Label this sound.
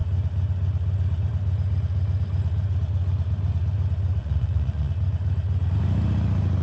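motorcycle engine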